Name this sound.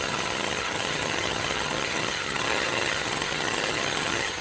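chainsaw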